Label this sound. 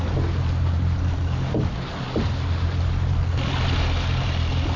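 boat motor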